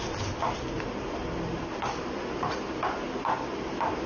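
Kitchen knife shredding a wedge of cabbage on a plastic chopping board: the blade taps the board with each slice, several irregularly spaced crisp ticks.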